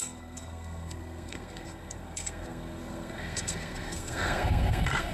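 Light clicks and clinks, then a louder scraping rattle about four and a half seconds in, from a wooden stick worked against the crankshaft inside an opened engine crankcase to pry out a spun connecting-rod bearing. A faint steady low hum runs underneath.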